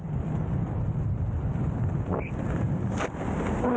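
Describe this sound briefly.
Wind buffeting the action camera's microphone during parachute canopy flight: a steady low rumble with a few brief, louder gusts.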